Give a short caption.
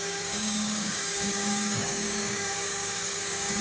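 DIY CNC router spindle running with a steady high-pitched whine as its small bit cuts 3 mm balsa sheet.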